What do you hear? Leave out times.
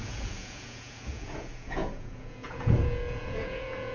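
Toyo GTO VVVF inverter of a Hankyu 8300 series electric train starting up as the train pulls away.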